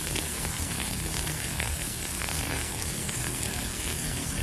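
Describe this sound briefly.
Steady rain: an even hiss with scattered small ticks of drops.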